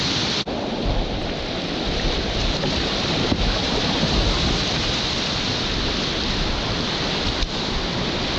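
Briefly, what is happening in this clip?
Whitewater rapids heard from inside a kayak at water level: a loud, steady rush of churning water.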